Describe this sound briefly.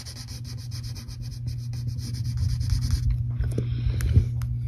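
A graphite pencil rubbed on its side over paper, shading an area solid black.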